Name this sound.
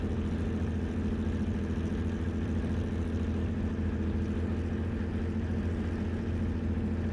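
race car engine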